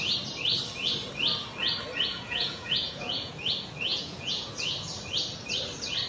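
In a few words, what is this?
animal call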